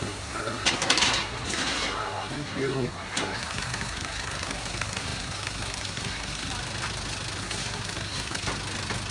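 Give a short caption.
Tow truck's engine running at a steady idle, a constant low hum.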